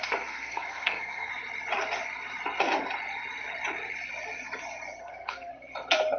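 Sany SY55C mini excavator working its bucket in wet peat: a steady running hum under irregular clicks and knocks, the loudest knock about six seconds in.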